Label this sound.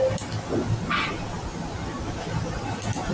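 computer mouse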